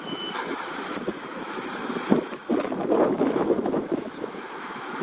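Long-boom excavator's engine and hydraulics running as it handles a steel sheet pile, with a few short knocks.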